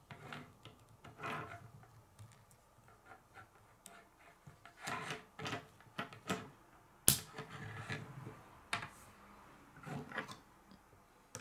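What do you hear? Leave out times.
Plastic K'nex rods and connectors clicking as they are snapped together by hand: irregular sharp clicks and light rattles, with a few louder snaps.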